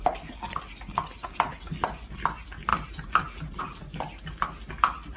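Dog crunching a raw carrot, chewing in a steady rhythm of about two crunches a second.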